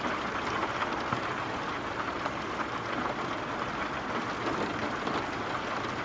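Soft, steady rain, an even hiss flecked with a fine patter of drops.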